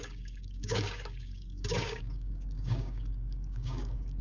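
Foot-pedal galley pump pressed about once a second, each stroke squirting a gush of water from the faucet into an aluminium kettle in the sink, over a steady low hum.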